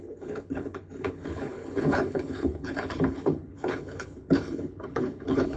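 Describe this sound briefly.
Irregular knocks, taps and rubbing of things being handled and moved about, with several sharper knocks scattered through.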